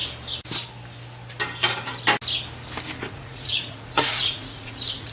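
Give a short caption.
Birds chirping.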